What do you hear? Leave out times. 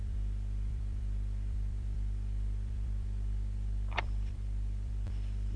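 Steady electrical mains hum, a low drone with a stack of even overtones.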